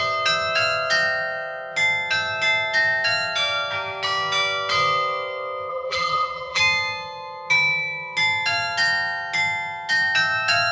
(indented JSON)
{
  "title": "Carillon de l'abbatiale de St-Amand-les-Eaux - Carillon-St-Amand-les-Eaux - Ritournelles",
  "date": "2021-05-05 13:00:00",
  "description": "4 ritournelles (quart-d'heure, demi-heure, trois-quart-d'heure et heure) interprétées par Charles Dairay, Maître carillonneur sur le carillon de la tour abbatiale de St-Amand-les-Eaux.",
  "latitude": "50.45",
  "longitude": "3.43",
  "altitude": "19",
  "timezone": "Europe/Paris"
}